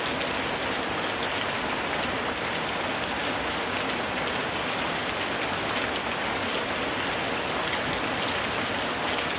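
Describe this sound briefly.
Steady rain: an even hiss dotted with fine drop ticks, unchanging throughout.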